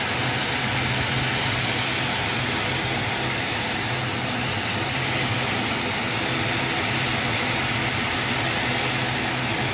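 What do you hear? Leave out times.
ATR 72 twin turboprop engines running on the ground, both propellers turning, giving a steady pitched drone over a broad rushing noise that holds the same level throughout.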